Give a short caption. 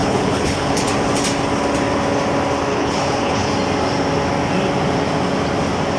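Steady hum of industrial machinery running, with several constant tones in it and a few faint ticks.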